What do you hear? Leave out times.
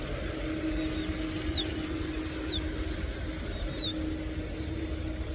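Boeing 787's jet engines running at taxi power as the airliner turns onto the runway: a steady low rumble with a held hum.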